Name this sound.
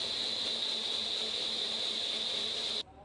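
mixer grinder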